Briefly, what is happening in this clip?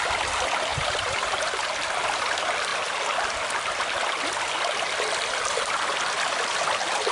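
A small rain-swollen creek rushing over stone ledges and gravel: a steady rush of water, as the creek fills with runoff.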